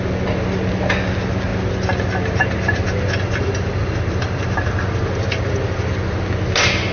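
Light metallic clicks and taps of a brake caliper and its mounting bolts being handled and fitted against the steering knuckle, the sharpest click about six and a half seconds in, over a steady low hum.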